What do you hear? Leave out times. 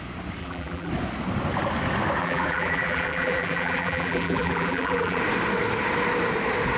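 Greater Anglia Class 379 electric multiple unit running into the platform.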